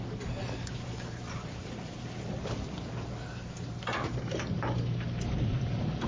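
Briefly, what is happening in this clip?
Steady low drone of the party boat's engine under wind and water noise, with a few brief knocks or splashes.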